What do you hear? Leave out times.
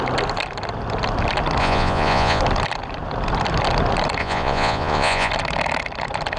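Jeep Wrangler driving off-road on a dirt trail: steady tyre and running noise with many short knocks and rattles throughout.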